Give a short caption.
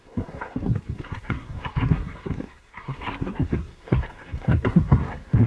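Sculptor's mallet and chisel working stone.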